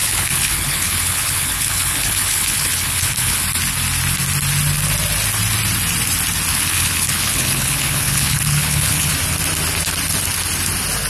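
Steady crackling hiss of freshly fried chicken sizzling in a hot clay pan, with scattered small pops and a low hum underneath.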